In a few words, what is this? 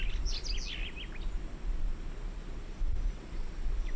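bird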